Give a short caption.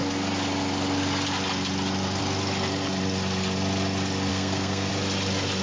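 Honda HR194 push mower's four-stroke engine running steadily while it cuts grass very low.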